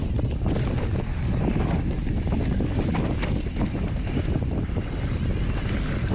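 Wind rushing and buffeting the microphone of a camera riding on a mountain bike as it rolls along a dirt trail, with scattered clicks and knocks from the bike and tyres over the ground.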